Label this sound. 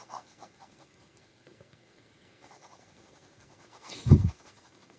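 pen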